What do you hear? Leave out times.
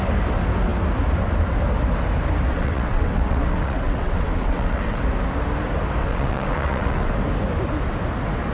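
Jet engines of a Lufthansa Boeing 747 moving on the ground, a steady loud rumble and hiss with a heavy low end.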